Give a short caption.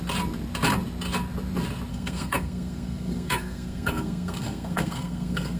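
A long screwdriver backing out the rocker-panel screws on a 1975 Corvette.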